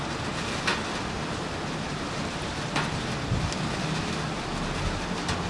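Gentle rain falling steadily, with a few sharper drip ticks, the clearest about half a second in and two and a half seconds in, over a low rumble.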